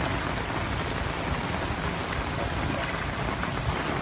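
Heavy rain pouring steadily onto a flooded street: a dense, even hiss.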